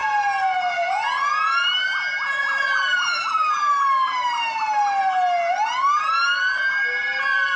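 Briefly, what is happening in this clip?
Several fire-service sirens sounding together as a column of fire vehicles moves off.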